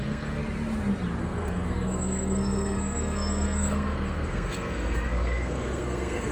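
Street traffic: a motor vehicle's engine humming steadily over road noise.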